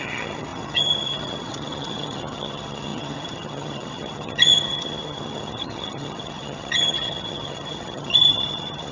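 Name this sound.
bird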